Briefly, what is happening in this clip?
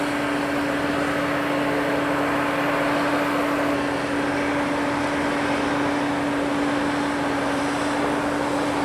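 Heavy construction machinery engine running steadily: a constant droning hum over a rumble of site noise.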